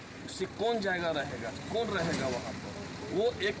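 A man speaking Hindi close to the microphone, starting about half a second in after a brief pause.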